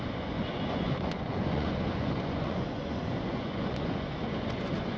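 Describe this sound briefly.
Wind rushing over a helmet-mounted phone's microphone, mixed with the motorcycle's running and road noise while riding.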